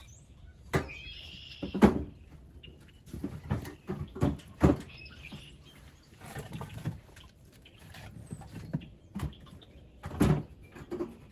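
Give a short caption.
Split firewood being stacked by hand into wire-caged IBC totes.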